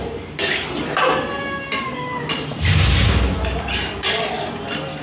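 Metal spatula clinking and scraping against a steel kadai while stirring hot water into chicken curry: about six sharp clinks that ring briefly, with a dull low rumble near the middle.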